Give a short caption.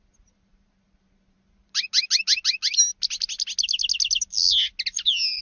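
European goldfinch singing.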